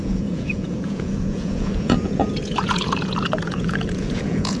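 Thick creamy liquid poured from a metal pan into an enamel mug, with splashing and small clinks and a sharp knock about two seconds in.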